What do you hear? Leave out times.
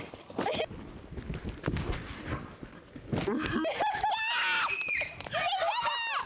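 Wind buffeting the microphone in thumps.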